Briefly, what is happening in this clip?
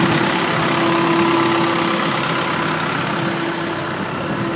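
Terex backhoe loader's diesel engine idling steadily, heard up close at the open engine bay, with a steady hum over the engine noise.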